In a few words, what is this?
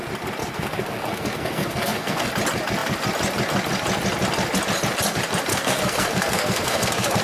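stationary engine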